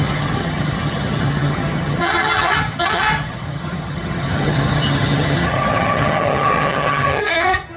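Bus horns sounding over road traffic: two short multi-tone blasts about two seconds in, a longer held tone later, and a quick run of stepping notes near the end.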